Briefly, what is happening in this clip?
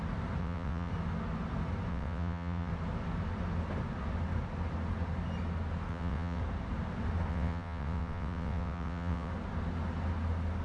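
Running noise heard aboard a JR West 223 series 1000-subseries electric train fitted with a Hitachi first-generation IGBT inverter, travelling at steady speed: a continuous low rumble of wheels on the rails with a faint steady hum above it.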